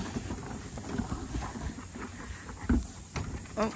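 Scattered knocks and clatter from a wooden barn door swinging open and the hooves of pygmy goats trotting out over the threshold and dirt.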